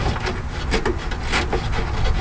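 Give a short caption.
Plastic fender-well liner and its bolt being worked into place by hand: a long run of irregular clicks, knocks and rubbing over a steady low hum.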